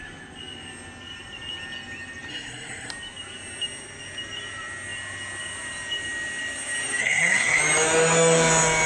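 Radio-controlled twin-engine floatplane flying by, its motors and propellers giving a steady high whine that grows loud and then drops in pitch as it makes a close low pass near the end.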